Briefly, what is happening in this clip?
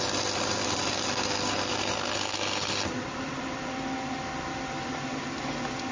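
Arc welding.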